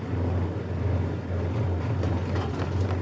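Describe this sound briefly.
The small engine of a John Deere riding lawn tractor running steadily as it is driven along, a low drone with a fast, even flutter.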